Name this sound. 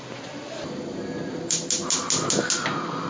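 knife chopping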